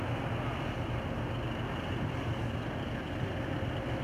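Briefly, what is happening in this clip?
Diesel engine of a purse-seine fishing vessel running as it passes close and heads out of the harbour.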